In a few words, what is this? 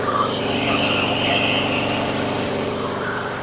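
lawn mower engine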